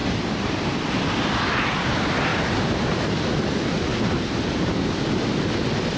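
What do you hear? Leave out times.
Steady rush of wind and tyre noise from a car driving at road speed along a country road.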